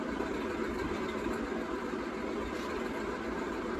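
Steady, unchanging machine-like hum with an even hiss, like a running motor.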